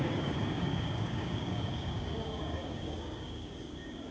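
Cologne Stadtbahn light-rail train running out along the underground platform, its rumble with a high steady whine above it growing steadily fainter as it leaves.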